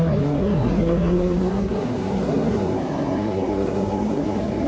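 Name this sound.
boat engine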